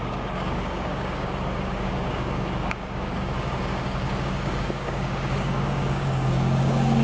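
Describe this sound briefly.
Steady rushing noise of floodwater and wind.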